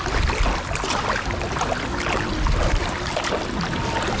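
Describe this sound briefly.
Kayak paddle strokes splashing and dripping in river water, with wind buffeting the microphone in low thumps now and then.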